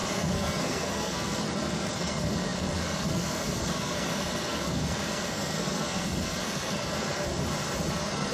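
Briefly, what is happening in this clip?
Green Mamba jet car's jet engine running stationary with afterburner lit, a loud, steady roar blasting flame.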